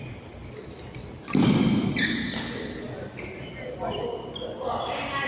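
A badminton racket strikes a shuttlecock with one loud smack about one and a half seconds in, echoing around the sports hall, followed by a few short high squeaks or pings. Voices are heard near the end.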